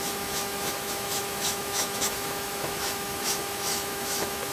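Marker pen scratching across paper in short, irregular strokes while a curved pattern line is drawn.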